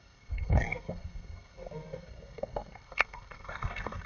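Water splashing and gurgling right against a camera at the water surface: a sudden splash about half a second in, then irregular sloshing for a few seconds.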